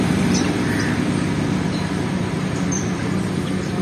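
Steady low engine hum from nearby traffic, slowly fading, with a few faint short bird chirps.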